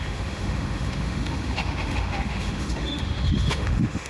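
Ducks quacking over a steady low rumble, with faint high chirps of small birds; a couple of short knocks and a sharp click come about three and a half seconds in.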